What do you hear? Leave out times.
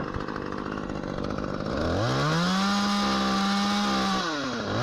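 Petrol chainsaw cutting into a willow limb.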